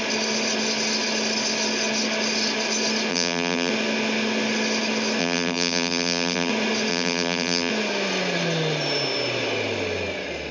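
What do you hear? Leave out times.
Electric circular saw running steadily, with repeated spells of high scraping as a thin steel umbrella-rib wire is held against the spinning wood-cutting blade to grind it to a fine point.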